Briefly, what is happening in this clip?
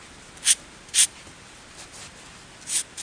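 Pencil or chalk scratching on textured drawing paper in a few short strokes.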